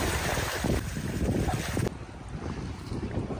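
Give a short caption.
Wind buffeting the microphone over surf washing against the rocks: a steady rushing hiss.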